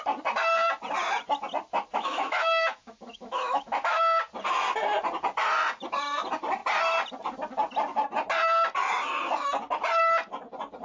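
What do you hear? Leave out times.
A flock of chickens clucking in quick runs of pulses.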